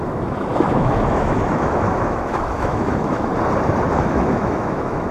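Sea waves washing at the water's edge and wind on the microphone: a steady rushing noise that gets a little louder about half a second in.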